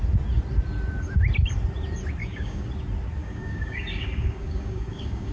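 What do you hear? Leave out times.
Songbirds singing and calling around a pond.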